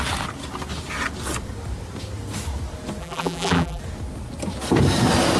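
Handling a cardboard box of felt-tip markers: faint rustling, a single thump a little past halfway as the box is set down on the desk, then a knock near the end followed by about a second of scraping as a wooden drawer slides shut.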